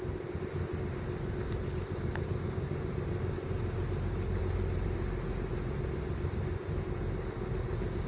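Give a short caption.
Ship's engines running with a steady drone and a constant mid-pitched hum over a low, uneven rumble.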